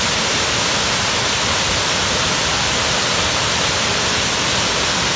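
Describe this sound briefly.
Waterfall plunging into its pool: a steady, unbroken rush of falling water.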